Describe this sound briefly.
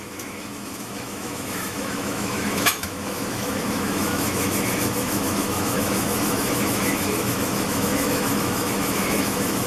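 Orbital sander with an abrasive disc running on a Cerakote-coated steel plate in an abrasion test.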